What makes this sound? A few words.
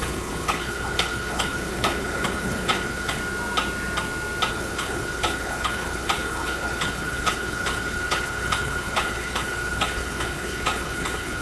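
clock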